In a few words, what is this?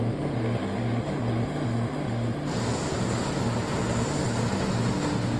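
turboprop aircraft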